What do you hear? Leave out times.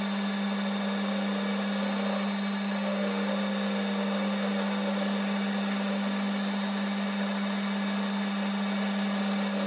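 Boxford metal lathe running at a steady speed while a tool turns down an aluminium block held in a four-jaw chuck. A steady, even hum with no change in speed or pitch.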